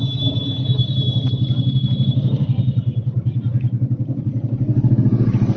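A motor-vehicle engine running close by in traffic: a loud, low, rapid throb that grows a little louder toward the end. A thin, high, steady tone sounds over it for the first three seconds.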